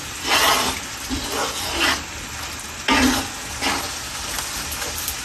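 Wooden spatula stirring and scraping thick sautéed meat and vegetables around a cast-iron skillet in several separate strokes, the strongest about three seconds in, over a faint sizzle from the pan.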